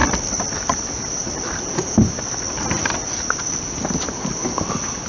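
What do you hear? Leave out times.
A steady high-pitched chorus of night insects, with footsteps and the rustle of brush and reeds being pushed through, a few sharper knocks among them.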